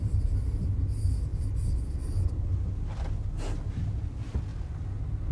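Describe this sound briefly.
Pen scratching and tapping on a touchscreen whiteboard while drawing: scattered light ticks and short scratchy strokes over a steady low hum.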